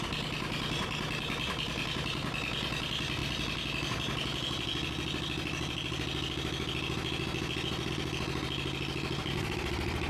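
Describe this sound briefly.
Turbocharged, fuel-injected Predator 420cc single-cylinder engine idling steadily just after starting, its self-learning fuel injection still adapting and the engine running a little rough.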